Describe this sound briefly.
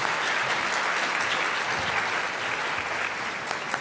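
Audience applauding.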